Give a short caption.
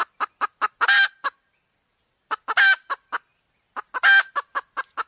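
Hen's calling cluck.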